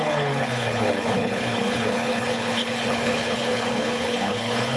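Hitachi router spindle on a homebuilt CNC machine running steadily while its quarter-inch end mill cuts the final profile pass through a wooden board. Over it, the stepper motors whine in sweeping pitches that fall and rise as the axes slow and speed up around the curved cut.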